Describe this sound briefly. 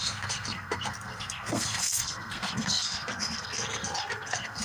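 Small scissors snipping through thin cardboard, an irregular run of crisp snips with the card rustling as it is turned.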